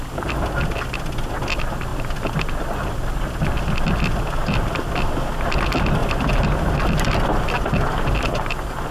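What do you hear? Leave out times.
A four-by-four SUV crawling a rough trail: a steady low engine and drivetrain rumble with frequent knocks and crunches as the tyres and suspension go over rocks.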